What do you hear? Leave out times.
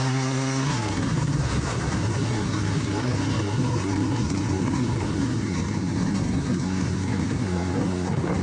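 Motorcycle engine pulling away.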